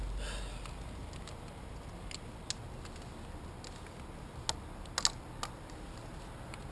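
Scattered sharp clicks and taps from a tree climber's rope and metal climbing hardware being handled, about eight of them and most in the second half, over a low steady rumble.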